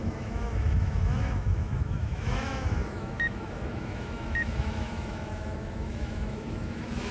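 DJI Mavic Air 2 quadcopter drone flying close by, its propellers making a steady buzzing whine whose pitch drifts up and down as the motors change speed.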